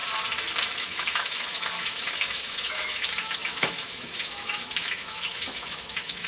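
Ginger paste and grated garlic sizzling in hot mustard oil in a steel kadhai: a steady hiss with fine crackling that slowly eases. One sharp click about three and a half seconds in.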